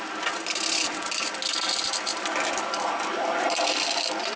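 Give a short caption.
Handling noises of hand assembly: small metal fixings and steel angle brackets clinking and scraping against a laminated board in short bursts.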